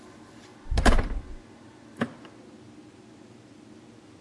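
A heavy thump about half a second in, then a sharp click about a second later, after a faint brushing sound near the start.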